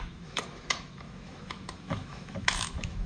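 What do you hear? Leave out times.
Hand ratchet with an 8 mm socket clicking in irregular runs as bolts are loosened, with a few sharper metal clinks of the tool.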